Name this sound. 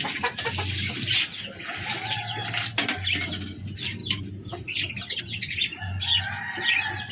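chicken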